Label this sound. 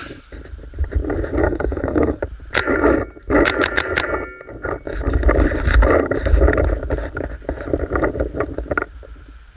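paintball marker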